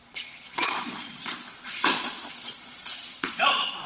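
Tennis rackets striking the ball in an indoor tennis hall: a sharp serve hit about a second in and a return about a second later, each echoing. A short shout from a player near the end.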